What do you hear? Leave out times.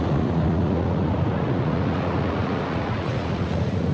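Sea waves washing onto the beach in a steady loud rush, with wind buffeting the microphone.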